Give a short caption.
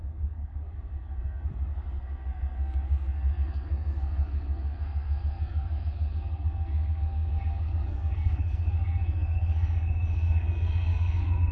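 Approaching Norfolk Southern freight train with diesel locomotives: a low rumble that grows steadily louder as it nears.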